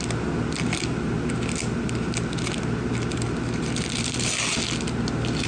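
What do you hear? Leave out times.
Plastic film wrapper of a convenience-store triangle kimbap crinkling and tearing as it is unwrapped.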